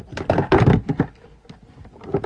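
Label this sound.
knocks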